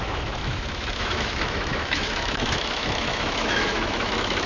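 Tractor diesel engine idling steadily, with a few light knocks about two seconds in.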